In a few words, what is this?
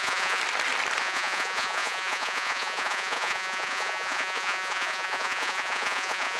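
audience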